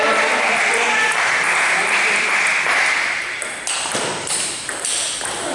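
Voices and general hall noise, then from about four seconds in a table tennis rally: the celluloid ball clicking sharply off the paddles and the table, several hits about half a second apart.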